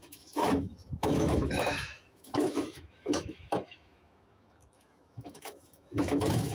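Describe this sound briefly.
Stripped gas boiler's sheet-metal chassis being lifted and shifted by hand: a string of clattering knocks and metal-on-metal scrapes.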